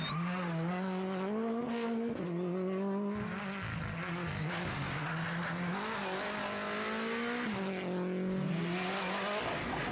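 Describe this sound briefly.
Rally cars, among them a Hyundai i20 R5 and a Suzuki Swift, at full throttle through tarmac bends. The engine pitch climbs, drops and climbs again as the cars shift up and down through the gears.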